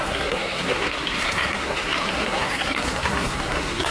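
Footsteps on a path, heard as irregular light ticks, with indistinct voices of people nearby.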